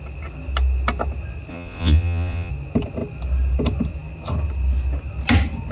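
Scattered clicks and knocks of heavy battery cables and terminal clamps being handled and pulled from car batteries, the loudest knock about five and a half seconds in.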